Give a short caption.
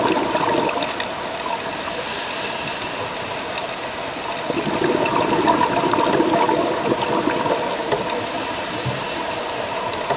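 A scuba diver breathing through a regulator in a slow, regular cycle.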